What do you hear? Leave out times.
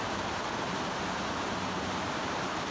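Whitewater river rushing over boulders.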